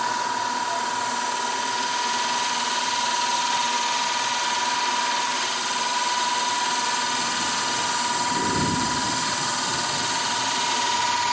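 Steady outdoor background noise: an even hiss with a faint constant tone, and a brief low sound about eight and a half seconds in.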